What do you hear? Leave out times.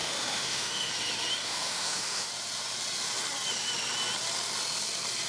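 Makita HCU02ZX2 36V (two 18V LXT batteries) cordless 12-inch chainsaw running and cutting through a log, its electric motor's pitch wavering as the chain bogs and recovers in the wood.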